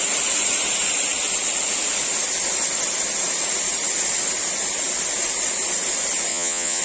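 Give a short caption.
Mountain waterfall pouring into a rock pool: a steady rush of falling water.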